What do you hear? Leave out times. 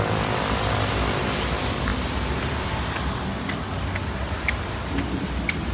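A motorcycle passes close by.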